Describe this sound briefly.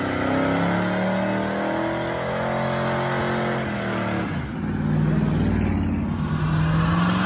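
Classic American cars doing burnouts: engines revved hard, pitch rising and falling, over a continuous squeal of spinning tyres.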